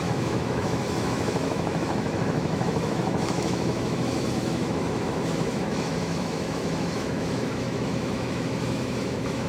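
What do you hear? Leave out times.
An engine running steadily, a loud even drone with fixed low tones that does not rise or fall.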